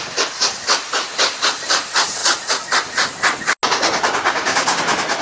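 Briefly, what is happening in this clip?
Narrow gauge steam locomotive working hard up a grade, its exhaust chuffing in a strong even beat, heard from a passenger car along with the cars rolling and clicking on the rails.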